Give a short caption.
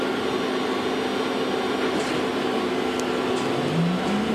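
Ikarus 280 trolleybus heard from inside while driving.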